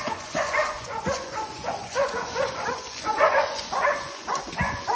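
Dogs barking over and over in quick succession, short sharp barks with no let-up.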